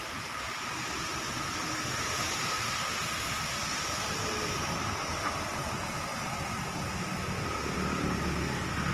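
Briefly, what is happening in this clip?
Heavy highway traffic passing on a wet road: a steady hiss of tyres on wet asphalt over the engines of buses, trucks, cars and motorcycles.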